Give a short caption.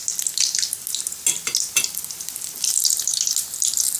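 Egg-coated chicken bread rolls deep-frying in hot oil, with a steady crackling sizzle and frequent sharp pops and spits.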